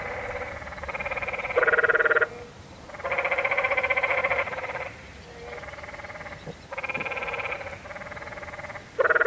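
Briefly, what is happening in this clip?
Canyon tree frogs calling in a chorus.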